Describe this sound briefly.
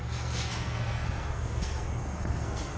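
A steady low mechanical hum under faint background noise.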